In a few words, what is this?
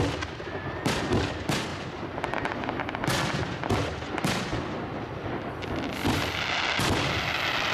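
fireworks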